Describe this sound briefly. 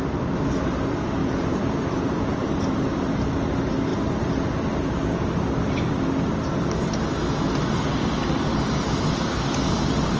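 Steady low engine rumble with a constant low hum running through it.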